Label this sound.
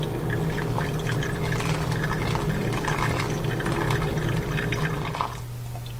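water pouring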